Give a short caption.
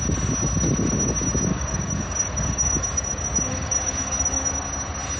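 TasRail TR class diesel-electric locomotives hauling a freight train slowly into the station, their engines running with a low rumble and rattle. A thin, high, steady squeal runs over most of it.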